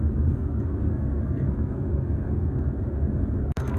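Steady low rumble of a car heard from inside the cabin, from the engine and the car's running, with a brief dropout near the end.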